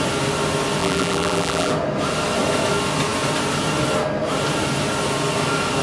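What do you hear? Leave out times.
Wide-format inkjet printer printing on sign film.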